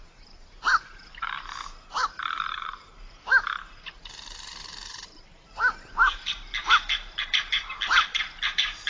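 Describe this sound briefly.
Animal calls: repeated short, sharp calls.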